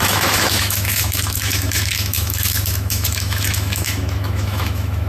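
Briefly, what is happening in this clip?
Small plastic-wrapped snacks crinkling and clicking against a stainless-steel lunchbox compartment as they are put in by hand, in several short spells, over a steady low hum.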